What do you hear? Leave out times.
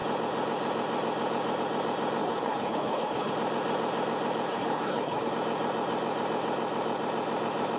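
Steady, even engine-like hum from an RC model airport fire truck as it runs and sprays from its foam monitor.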